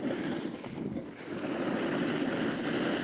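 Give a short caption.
Snowboard edges carving on groomed snow.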